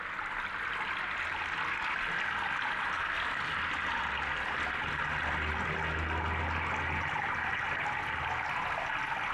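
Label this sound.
sink tap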